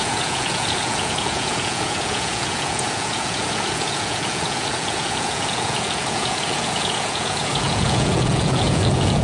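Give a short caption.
Steady rain falling with drops pattering on a surface.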